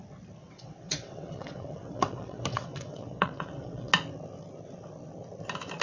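Metal slotted spoon clicking and tapping against a stainless steel cooking pot and a bowl while scooping stewed chicken pieces out of the stock: a dozen or so sharp, irregular clinks over a faint low hum.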